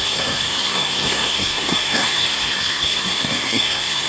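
Electric tattoo pen buzzing steadily with an even high whine as it tattoos an identification number inside a black bear's lip.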